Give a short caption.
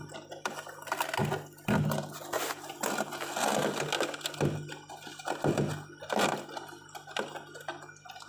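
Thick freezer frost being scraped and broken by hand.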